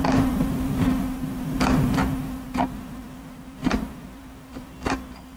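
About nine faint, irregularly spaced clicks of computer input used to scroll down a web page, over a faint steady low hum. The first two clicks are the loudest, and the clicking stops about five and a half seconds in.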